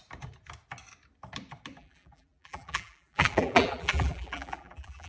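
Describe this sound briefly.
Hands working a partly stripped Stihl MS261 chainsaw to pull its fuel line free.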